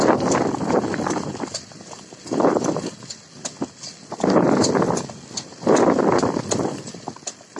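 Rolling noise of riding over a rough dirt track: rough rumbling surges about a second long that come and go, with light clicks over them.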